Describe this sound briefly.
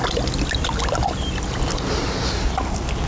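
A person eating blanched blood cockles close to the microphone: wet chewing smacks and a dozen or so irregular sharp clicks, spread out with short gaps between them.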